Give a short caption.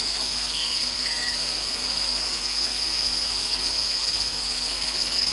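Steady night chorus of crickets, a continuous shrill trill.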